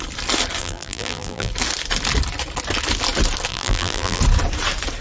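A package crinkling and crackling as it is worked open by hand to pull out the item inside, with a few low bumps near the end.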